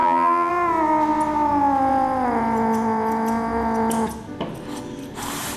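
Persian cat giving one long, drawn-out meow that rises quickly, then slowly sinks in pitch and holds steady before stopping about four seconds in: a protesting yowl while being held for grooming.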